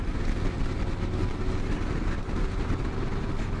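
Harley-Davidson touring motorcycle's V-twin engine running steadily at road speed, under a loud, even rush of wind and road noise on the rider's microphone.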